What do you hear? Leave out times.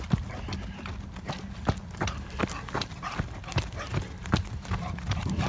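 Running footfalls on a packed-dirt forest trail, a quick steady patter of thuds heard from a hand-held phone carried by the runner.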